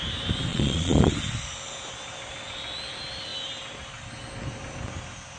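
High-pitched whine of a toy micro quadcopter's motors, wavering up and down in pitch as the throttle changes. A loud gust of wind buffets the microphone about half a second in.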